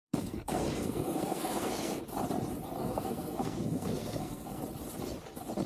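Wind rushing over the camera microphone and snowboard edges scraping across snow during a fast downhill ride, a dense steady rush. It drops out to silence for a moment just after the start, then picks up again.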